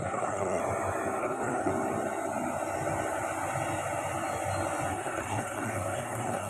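Hitachi Zaxis 110 hydraulic excavator's diesel engine running steadily, a constant even mechanical noise with no distinct knocks.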